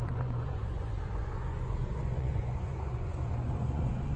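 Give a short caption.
A car driving at road speed: a steady engine hum over tyre and road noise, the hum shifting pitch in steps as the speed changes.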